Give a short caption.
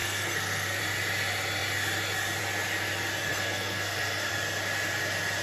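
Hand-held hair dryer running steadily, a rush of air with a faint high whine, blowing water out from between the scales of a freshly washed straight razor.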